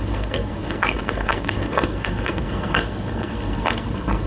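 Close-miked chewing of a crispy breaded chicken nugget: irregular crunches and small wet mouth clicks.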